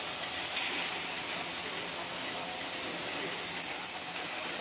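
Puffed corn snack extruder line running: a loud, steady machine hiss with a thin high whine over it.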